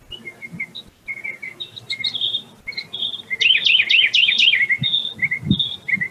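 Small songbirds chirping in short repeated notes, with a quick run of rising notes about halfway through.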